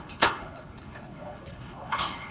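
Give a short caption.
Scattered metallic clicks and clinks of gym equipment.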